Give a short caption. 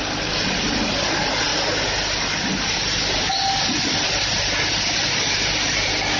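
Bottle filling and capping line machinery running: a steady hiss and whir from the machines and conveyor, with a few light clicks.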